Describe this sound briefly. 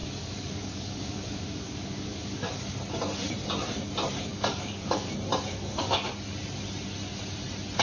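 Commercial wok station: a steady hiss and low hum from the wok burner and extraction hood, with food sizzling in the wok.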